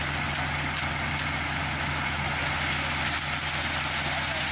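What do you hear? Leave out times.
Diesel engine of a ready-mix concrete truck running steadily.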